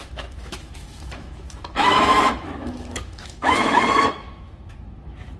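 Claw machine's bill acceptor motor whirring twice, each about half a second, as a dollar bill is drawn in, with light clicks of handling around it.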